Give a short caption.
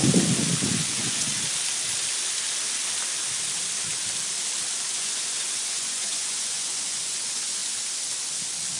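Freezing rain, mixed with pea-sized hail, pouring down in a steady hiss that eases slowly over the half minute. A few sharp ticks of ice pellets striking nearby stand out.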